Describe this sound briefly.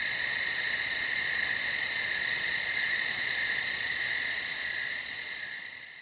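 A steady chorus of chirping insects.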